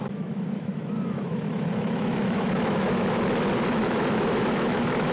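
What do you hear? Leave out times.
Racing go-kart engine running hard at close range, with wind rush on the microphone.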